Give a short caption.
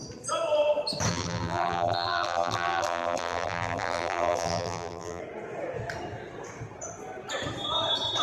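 Indoor volleyball play on a hardwood gym floor: the ball is struck and bounces again and again, sharp slaps and thuds with players' shouts and calls between them, all echoing in the large hall.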